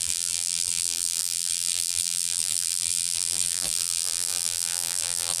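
Chorus of cicadas, a steady high-pitched shrilling drone, with scattered faint clicks from cats eating at their feed.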